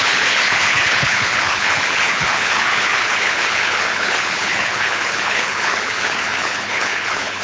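Audience applauding steadily, the clapping slowly dying down toward the end.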